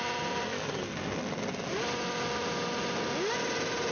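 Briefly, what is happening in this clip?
Stationary motorcycle engine revved hard and loud.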